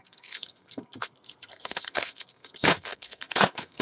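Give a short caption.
Foil wrapper of a Panini Select football card pack crinkling and crackling as it is ripped open by hand.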